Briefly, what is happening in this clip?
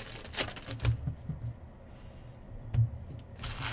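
Foil trading-card packs being torn open and their cards handled.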